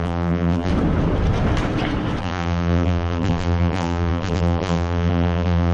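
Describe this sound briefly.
Bicycle rolling fast over rough alley pavement: steady tyre and wind noise on a bike-mounted action camera, with sharp clicks and rattles from bumps.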